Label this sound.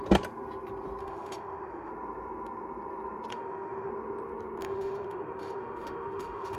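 drone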